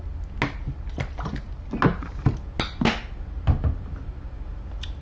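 Scattered faint clicks and taps, about a dozen at irregular intervals and none rhythmic, over a low background hum.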